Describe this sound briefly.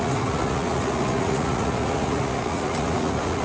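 Fire engine driving slowly, heard from inside its cab: a steady engine drone with road noise.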